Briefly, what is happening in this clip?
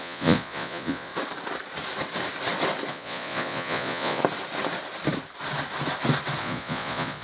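Thin plastic bag crinkling and rustling continuously as cucumbers with salt, pressed garlic and dill are shaken and kneaded inside it, with sharp crackles every so often: the salt and seasoning being mixed through the quick-salted cucumbers.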